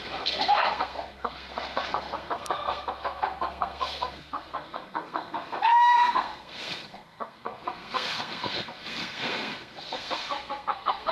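Chickens clucking in short, quickly repeated notes, with one much louder call about five and a half seconds in.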